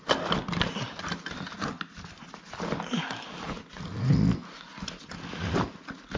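Hand tools clattering and clinking against each other and a fabric tool bag rustling as gloved hands rummage through it, with a dull thump about four seconds in.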